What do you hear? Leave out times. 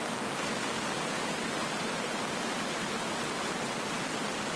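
The Kali Gandaki River in flood, its muddy torrent rushing with a steady, even sound of heavy water.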